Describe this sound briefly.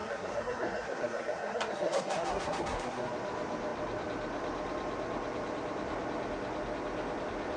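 A standing Ichibata Electric Railway 5000-series electric train.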